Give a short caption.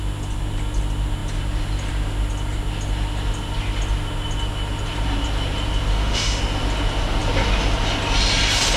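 A train running on the line.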